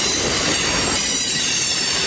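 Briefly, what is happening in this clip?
Freight train boxcars and tank cars rolling past close by: a loud, steady rumble of steel wheels on rail, with high-pitched wheel squeal riding over it.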